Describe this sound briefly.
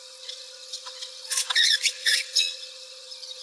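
Short, scratchy, high-pitched bursts of a makeup brush sweeping over the eyelid and palette, played back sped up so they come out as squeaky chirps.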